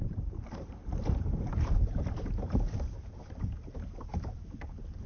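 Kayak on the water with irregular short splashes of water, over a heavy low rumble of wind on the microphone.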